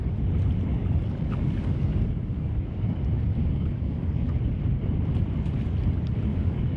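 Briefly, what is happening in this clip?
Wind buffeting the microphone over choppy sea water lapping at a pebble shore, a steady low rumble with no clear break.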